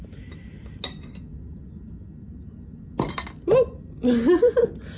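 A glass boiling tube clinks sharply against its glass beaker as it is lifted out. A few short, wavering squeaks follow over the next second and a half.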